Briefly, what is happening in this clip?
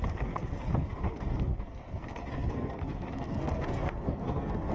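Mountain bike riding fast down a rough dirt and gravel track: a steady wind rush buffeting the microphone over the rumble of the tyres, with scattered clicks and rattles from the bike jolting over stones.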